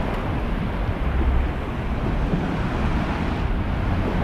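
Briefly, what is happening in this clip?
Small waves washing onto a sandy beach, with wind buffeting the microphone.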